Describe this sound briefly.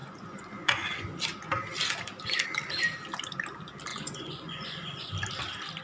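A steel ladle stirring a thin, watery rasam mixture in a steel bowl: liquid sloshing and splashing, with sharp clinks now and then as the ladle knocks against the bowl.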